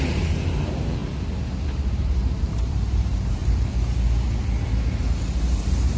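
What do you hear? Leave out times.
Large intercity coach's diesel engine idling at the kerb, a steady low rumble under passing road traffic.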